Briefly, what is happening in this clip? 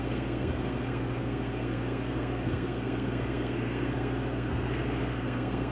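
Laser engraver running as it burns a design into a wooden board: a steady machine hum with fan-like noise, and faint ticks now and then.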